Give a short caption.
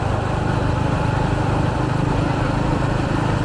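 Street traffic noise: a steady hum of passing motorbikes and cars.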